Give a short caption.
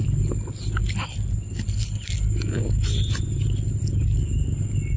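Macaque biting and sucking at a small paper milk carton: scattered crinkles and clicks over a steady low rumble, with a thin steady high whine behind.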